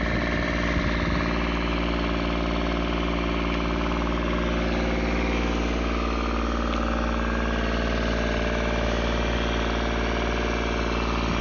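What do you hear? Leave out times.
Three-cylinder Yanmar diesel in a modified Case TF300 mini dozer running steadily.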